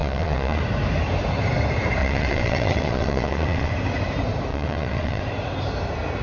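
Double-stack intermodal container train rolling past, with the steady noise of its well cars' steel wheels running on the rails.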